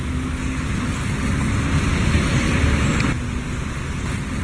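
Outdoor background noise: a steady low rumble with wind buffeting the microphone. The sound changes abruptly a little past halfway through, at a cut between two outdoor recordings.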